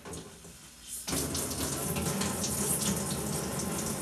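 Sink faucet turned on about a second in, then hot water running steadily into the sink.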